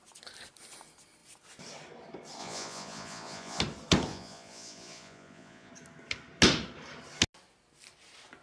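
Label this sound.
hammer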